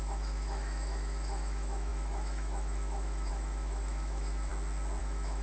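Steady electrical mains hum, loud and unchanging, picked up in the recording chain.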